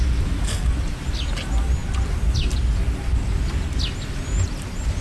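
Birds calling outdoors: a short falling chirp repeated every second or so, with a few higher, hooked chirps among them, over a steady low rumble.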